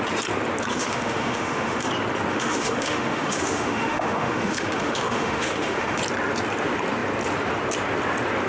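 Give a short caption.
A person chewing mouthfuls of rice and curry close to the microphone, with many small sharp smacks and clicks of the mouth.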